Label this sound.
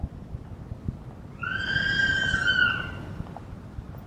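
vehicle squeal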